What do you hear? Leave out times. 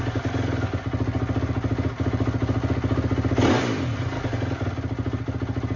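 2004 Honda CRF250R's rebuilt single-cylinder four-stroke engine starting up and running at a high idle.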